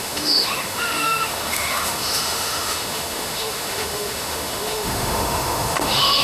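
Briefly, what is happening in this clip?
Village outdoor ambience: small birds chirping and scattered farm animal calls.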